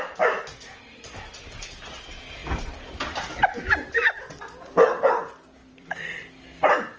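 A dog barking in short, loud barks, singly and in quick pairs or clusters, about eight in all: barking at a remote-control toy car that scares it.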